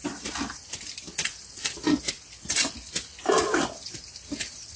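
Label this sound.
digging tool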